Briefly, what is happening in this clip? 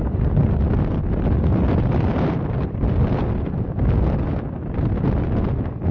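Wind buffeting the microphone over the steady rumble and irregular clatter of a moving passenger train's wheels on the rails, heard from an open coach door.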